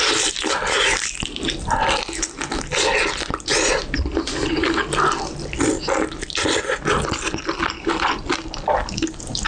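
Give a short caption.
Close-miked wet chewing, smacking and squelching mouth sounds as braised beef short rib meat is bitten and gnawed off the bone, a dense, irregular run of clicks and squishes.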